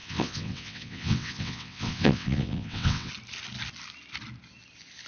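Thin plastic glove crinkling as a gloved hand works cod pieces through wet egg batter in a metal bowl, with irregular soft crackles and rustles.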